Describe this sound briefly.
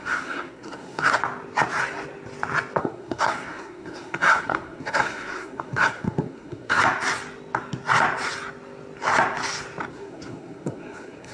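Kitchen knife cutting raw potatoes into wedges.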